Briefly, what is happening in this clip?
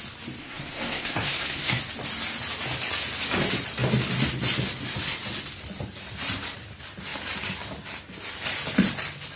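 Crinkly cat toys, a tinsel crinkle ball and a feather wand, rustling and crackling in irregular bursts as Bengal kittens bat and pounce on them, with light scuffling of paws on a hard floor.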